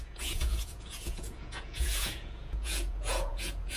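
Sandpaper rubbed over the edges of 6 mm Depron foam tail pieces in repeated short strokes, two or three a second, with a few light knocks of the pieces on the table.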